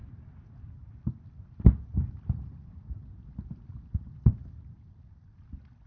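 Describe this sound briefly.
Aerial fireworks shells bursting: a run of sharp booms at uneven spacing.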